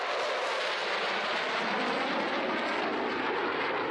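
Jet roar of an F-16 fighter flying past overhead, its single Pratt & Whitney F100 afterburning turbofan loud and steady.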